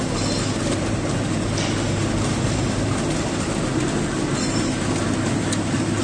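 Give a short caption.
Flexible drinking-straw making machine running steadily in production: a constant mechanical hum and rattle.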